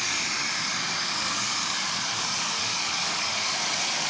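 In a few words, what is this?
tractor engine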